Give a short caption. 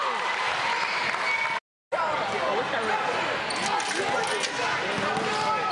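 Basketball game sounds on a hardwood court: sneakers squeaking in many short curving squeals and a basketball bouncing, over the voices of players and spectators.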